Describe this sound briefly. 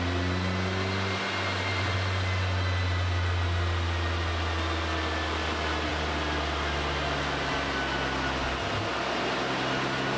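Kia Elan's 1.8-litre TSD four-cylinder engine and exhaust running under load on a chassis dynamometer. The revs rise briefly, fall back slowly.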